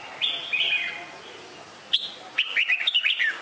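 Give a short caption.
Red-whiskered bulbul singing.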